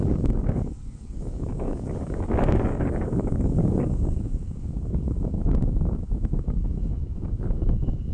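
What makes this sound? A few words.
wind noise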